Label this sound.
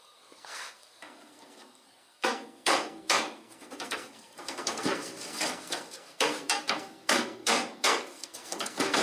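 hammer and chisel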